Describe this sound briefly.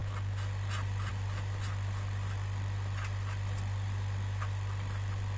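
Steady low electrical hum with faint scattered ticks, a metal tool scraping across a circuit board's traces.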